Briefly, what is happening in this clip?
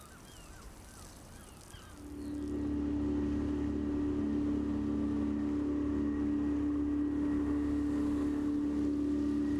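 Small boat's outboard motor running steadily under way.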